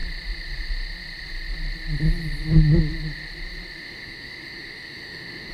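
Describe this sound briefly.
Night-time nature ambience: a steady high-pitched insect chorus with a few short low calls.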